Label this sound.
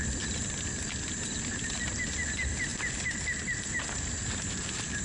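animal chirps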